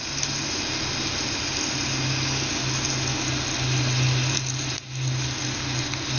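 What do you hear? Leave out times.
A breaded minced-meat cutlet (menchi katsu) deep-frying in a small pan of hot oil: a steady sizzle with many small crackles and pops.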